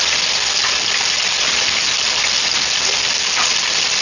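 Pork chops deep-frying in oil at 375 °F in a Proctor Silex electric deep fryer: a steady bubbling sizzle with a few faint crackles.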